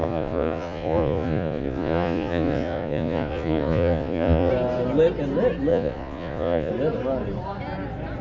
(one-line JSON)
{"title": "neoscenes: folk band at the Artisan", "latitude": "38.95", "longitude": "-92.33", "altitude": "230", "timezone": "GMT+1"}